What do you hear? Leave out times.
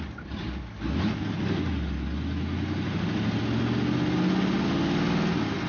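Ford 59AB flathead V8 running through straight pipes, heard from inside the cab while driving.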